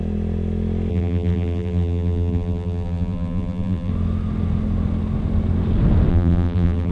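Motor scooter's engine running steadily while riding. From about halfway through, a rougher low rumble builds up over it and is loudest about five and a half seconds in.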